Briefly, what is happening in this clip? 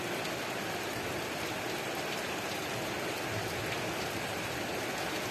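Heavy rain falling steadily: a dense, even hiss of drops.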